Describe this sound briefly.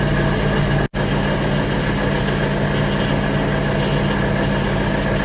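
Microwave oven running, a steady low electric hum.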